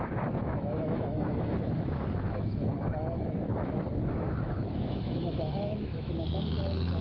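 Motorcycle on the move, with its engine and wind rushing over the helmet camera's microphone. From about six seconds in, a loud steady low hum from a bus's engine comes in as the motorcycle pulls alongside the bus.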